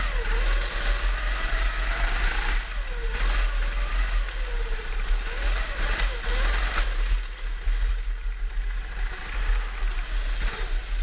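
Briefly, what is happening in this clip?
Drift kart motors running, their pitch rising and falling over and over as the karts speed up and slow down, over a constant deep rumble.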